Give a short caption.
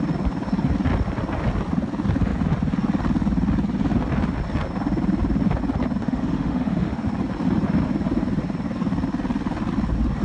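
Sikorsky S-64 Skycrane heavy-lift helicopter hovering low with a long-line sling, its twin turbines and big main rotor running steadily. A thin high turbine whine holds throughout.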